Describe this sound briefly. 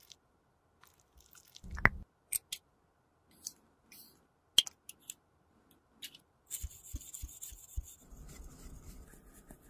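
Close-up handling sounds of lipstick being repaired: scattered sharp clicks and taps of the lipstick case, with several stretches of scraping and rubbing, among them a cotton swab scrubbing inside a small plastic lipstick holder.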